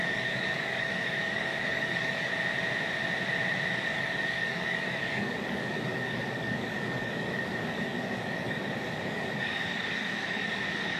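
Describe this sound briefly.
F-16 Fighting Falcon's jet engine running at idle: a steady high turbine whine over a rushing roar.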